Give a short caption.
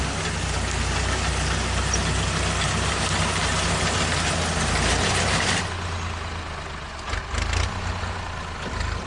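Diesel tractor engine running steadily as its front-mounted reaper cuts standing wheat.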